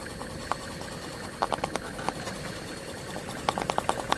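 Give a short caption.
Stuart Turner S50 model steam engine running smoothly on live steam: a steady hiss scattered with quick, irregular ticks and clicks.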